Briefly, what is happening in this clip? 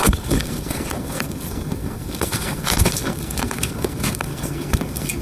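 Irregular clicks and knocks of a screwdriver and fingers working a loose engine block heater in the freeze-plug port of a 6.2 diesel block. The heater can be turned but will not come out.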